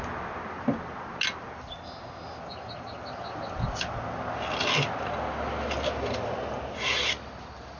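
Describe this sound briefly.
Light knocks, clicks and rustling from hands pressing bonsai soil mix into terracotta pots on a wooden table, over a steady background hiss and low hum.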